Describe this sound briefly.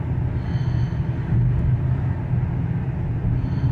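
Road noise inside a moving car.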